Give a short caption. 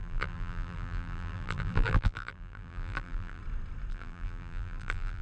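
Specialized Stumpjumper mountain bike being ridden at race pace, its tyres rumbling over tarmac and grass, with wind buffeting the microphone. Sharp knocks and rattles from the bike over bumps come now and then.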